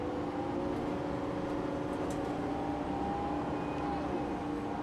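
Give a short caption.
Cabin noise inside a Gillig Advantage transit bus with a Cummins ISM diesel engine and a Voith D864.5 automatic transmission. The drivetrain runs under a steady hum, with whining tones that rise and fall as the bus speeds up and slows. There are a few short rattles.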